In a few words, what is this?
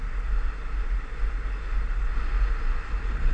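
skiing wind noise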